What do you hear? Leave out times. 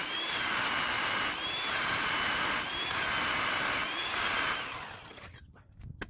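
Rotary hammer drill boring into a brick wall.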